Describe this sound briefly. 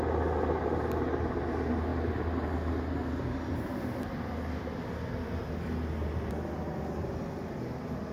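Helicopter flying overhead.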